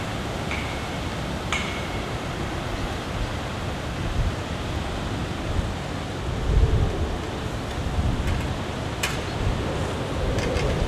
Tempelhofer Feld, Berlin - construction site, fence, wind
it seems some excavation or construction work is going on at this place, the area is surrounded by a metal fence, which is moved by the wind, on a bright autumn sunday morning.
(SD702, AT BP4025)
Berlin, Germany